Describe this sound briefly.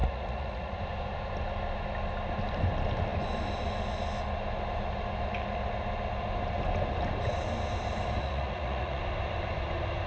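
Steady underwater hum of machinery.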